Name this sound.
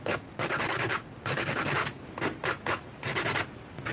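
nail file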